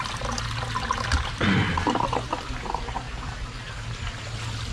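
Water pouring and trickling into a garden pond, briefly louder and choppier about one and a half seconds in.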